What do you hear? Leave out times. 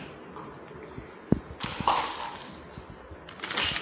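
Plastic food packets rustling and crinkling as they are handled.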